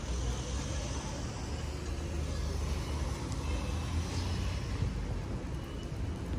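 Street traffic: an SUV driving slowly past close by over a steady low rumble of street noise.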